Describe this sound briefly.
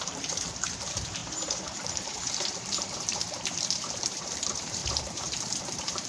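Heavy rain falling steadily: a dense, even hiss full of small drop ticks.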